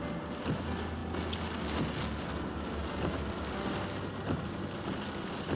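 Heavy rain drumming and crackling on a car's windshield and roof, heard from inside the moving car, over a steady low road and engine rumble.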